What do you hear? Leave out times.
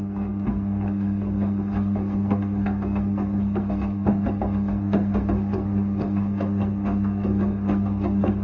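Midea front-loading washing machine's drum motor starting with a click.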